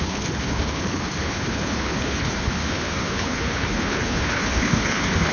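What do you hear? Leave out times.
Heavy typhoon rain.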